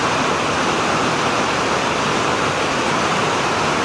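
A river rushing steadily, an even hiss of flowing water.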